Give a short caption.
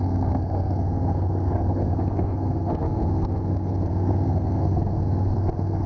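Motorcycle engine running steadily at cruising speed, heard from a rider's helmet camera, with road and wind noise.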